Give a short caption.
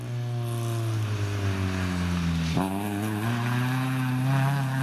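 Fiat Seicento rally car driven hard on a rally stage. The engine revs climb, drop sharply at gear changes and lifts, and climb again.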